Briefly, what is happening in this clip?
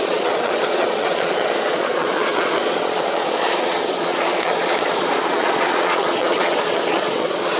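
Steady rushing hiss of a handheld butane blowtorch flame, with food sizzling on a hot flat-top griddle.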